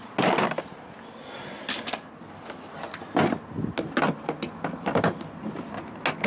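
Hard plastic tool case being handled and set down in a vehicle's cargo area: a series of sharp knocks and thuds, with a short scraping hiss near the end.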